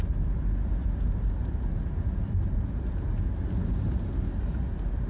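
Steady low rumble of a car driving along a wet road, heard from inside the cabin.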